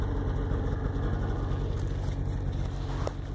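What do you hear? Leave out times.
Ski-Doo Tundra snowmobile engine running steadily, heard from the machine itself.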